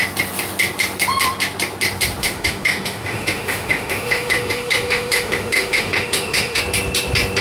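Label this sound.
formula preparation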